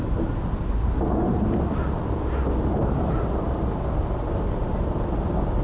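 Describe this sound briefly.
Steady low rumble of wind on the camera microphone.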